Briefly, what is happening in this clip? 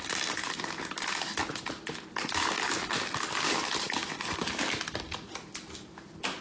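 Panini Prizm football card pack torn open by hand, its plastic wrapper crinkling and crackling irregularly.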